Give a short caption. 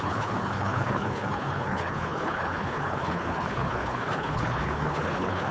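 Steady close-up noise of car engines running and passing street traffic, with a low engine hum that rises and falls and a few faint clicks.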